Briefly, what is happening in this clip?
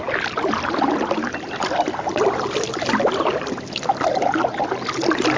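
Wooden double-bladed kayak paddle dipping into calm lake water, with an irregular patter of small splashes and drips from the blades.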